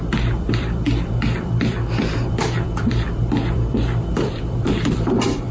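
Quick, irregular light taps and clicks, a few a second, over a steady low hum.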